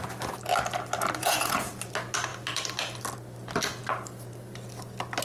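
Irregular clicks, clinks and light knocks of parts being handled: a plastic bike fender and its metal wire stays being fitted onto an electric bike's front fork.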